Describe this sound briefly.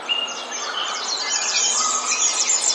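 Birds chirping and singing in quick, high trills and calls, coming and going throughout over a faint steady hiss.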